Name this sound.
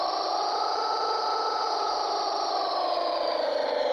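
singing voice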